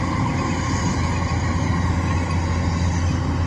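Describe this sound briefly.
Kubota DC-105X crawler combine harvester running steadily under load as it cuts rice: a constant engine drone with the hiss and whirr of the cutting and threshing machinery.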